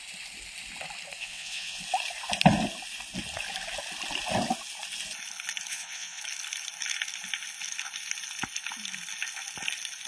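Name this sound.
water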